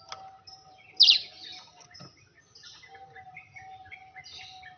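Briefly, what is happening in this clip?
Domestic canary singing.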